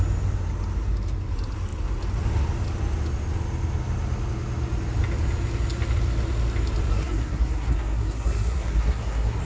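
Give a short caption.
Truck engine and road noise heard from inside the cab: a steady low rumble while the truck drives.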